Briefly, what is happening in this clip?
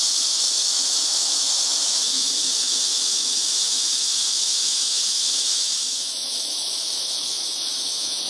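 Steady, shrill chorus of insects, an unbroken high hiss that shifts abruptly in loudness a few times.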